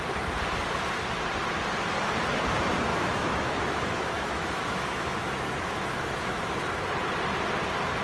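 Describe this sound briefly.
Sea surf.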